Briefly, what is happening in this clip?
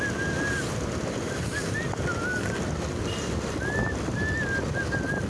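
Wind rushing over the microphone and road noise from a moving vehicle.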